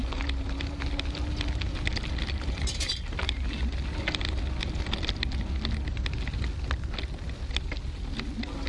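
Bicycle tyres rolling over a gravel road: a continuous crunch with many small stone clicks and pops over a low rumble. A faint low hum comes and goes three times.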